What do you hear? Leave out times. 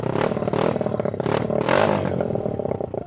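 Yamaha Raptor 250 ATV's single-cylinder four-stroke engine, its valve seals newly replaced, revved in about four quick throttle blips.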